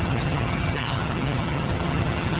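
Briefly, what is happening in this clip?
Steady low rumble of wind buffeting the microphone.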